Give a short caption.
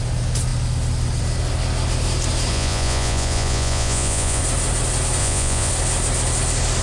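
Engine of a Selwood mobile pump set running at a steady low drone while pumping sewage.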